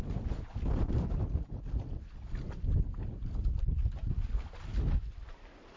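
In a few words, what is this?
dog splashing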